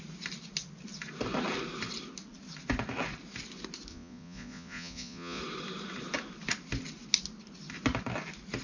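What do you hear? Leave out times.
Knitting needles clicking together with the rustle of wool yarn as stitches are worked by hand.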